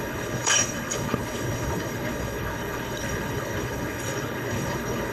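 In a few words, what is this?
spoon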